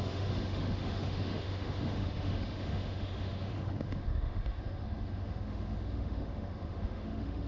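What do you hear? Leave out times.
A steady engine hum with wind noise on the microphone.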